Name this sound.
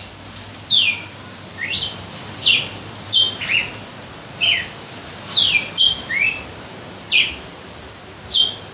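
cardinal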